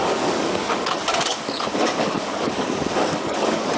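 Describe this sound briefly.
Nilgiri Mountain Railway toy train running on its rack line: a steady loud rattle of the carriage, with wheels clacking on the rails.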